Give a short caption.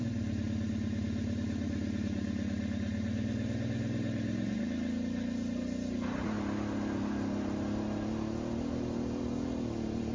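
Quad (ATV) engine running under way off-road, its pitch rising and falling with the throttle.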